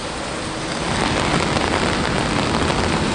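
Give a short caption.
Steady rain falling during a thunderstorm.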